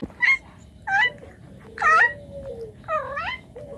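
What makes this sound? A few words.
cat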